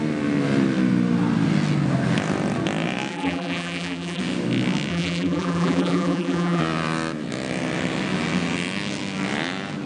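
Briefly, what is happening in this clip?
Several modified 110cc four-stroke underbone motorcycle engines racing together, each revving up and dropping back again and again as the bikes accelerate, shift and slow for corners.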